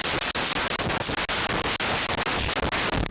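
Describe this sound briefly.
Loud, dense crackling noise like heavy static, with a few short breaks where it drops away.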